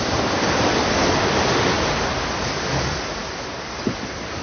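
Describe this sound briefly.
Ocean waves and wind.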